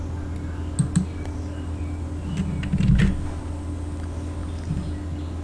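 A few faint computer mouse clicks over a steady low hum, the loudest about three seconds in with a dull thump under it.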